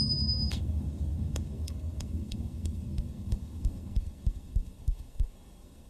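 A low hum fading away under a steady run of sharp ticks, about three a second, that turn into heavier knocks near the end before all sound cuts out.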